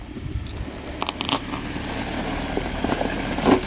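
Off-road vehicle crawling up a loose rock trail: a low, steady engine sound with scattered crackling of tyres over stones.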